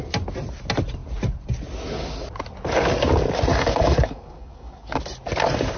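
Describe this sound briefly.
Rustling, soft knocks and clicks of a backpack and loose items being handled and packed in a car's cabin, stopping and starting irregularly.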